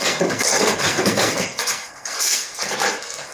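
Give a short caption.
Irregular scraping, knocking and clattering as old wooden window-frame pieces are handled and pried out during demolition of a balcony window.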